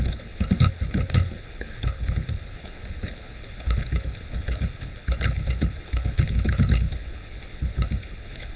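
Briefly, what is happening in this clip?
Typing on a computer keyboard: irregular key clicks and soft thumps over a steady background hiss.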